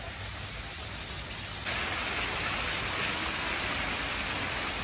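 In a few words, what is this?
waterfall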